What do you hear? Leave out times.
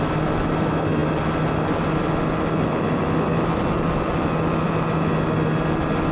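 Electric motor and propeller of a Skywalker FPV model plane heard from its onboard camera, with a rush of wind noise.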